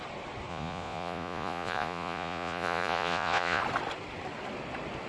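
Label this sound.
water splashing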